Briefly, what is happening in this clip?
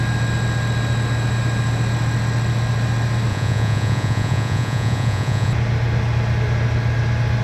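Engine running steadily at one speed: a constant low drone with faint steady high-pitched whines over it.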